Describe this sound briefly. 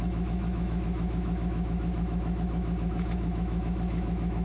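A 1995 Pontiac Trans Am's LT1 350 V8 with a Flowmaster exhaust, idling steadily.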